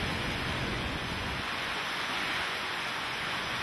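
Hurricane-force wind and driving rain make a steady, loud rushing hiss. A low rumble of wind buffeting the microphone eases off about one and a half seconds in.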